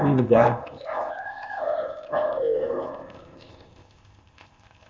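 Dog whining: a high, wavering, drawn-out cry that starts about a second in and fades out after about two and a half seconds.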